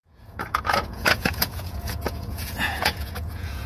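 Hands handling small plastic parts in a car's front compartment: a run of sharp clicks and taps over a steady low rumble.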